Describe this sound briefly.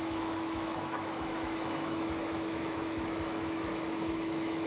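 Electric hand dryer blowing at full speed: a loud, steady rush of air over an even motor hum.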